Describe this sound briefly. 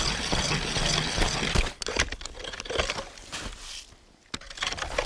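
Hand-cranked ice auger drilling through ice, its blades making a steady grinding scrape.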